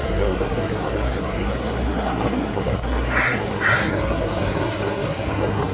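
Outdoor ambience with a steady low rumble, and two short harsh bird calls about half a second apart a little past the middle, followed by a quick run of faint high ticks.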